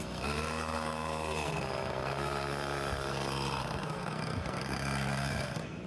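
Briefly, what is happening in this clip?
An X1 pocket bike's small two-stroke engine running while the bike is ridden.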